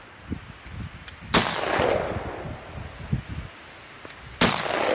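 Two rifle shots from a Ruger Mini-14, about three seconds apart, each a sharp crack followed by a long echo that dies away.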